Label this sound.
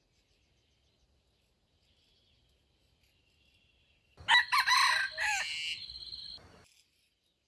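rooster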